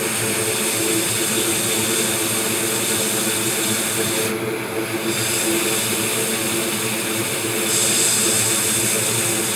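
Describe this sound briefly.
Steady, airy hiss of a hot air rework station blowing onto a circuit board to solder a small capacitor.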